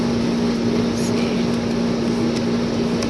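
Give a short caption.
Steady mechanical hum of a room appliance, an even drone with one constant low tone, with a few faint ticks.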